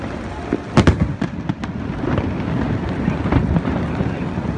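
Aerial fireworks bursting: a sharp double bang about a second in, then fainter pops over a steady rumble.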